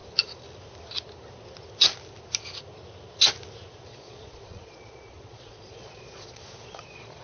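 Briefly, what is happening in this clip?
Handling noises of a knife, a small sharpening stone and a leather sheath: scattered sharp clicks and taps.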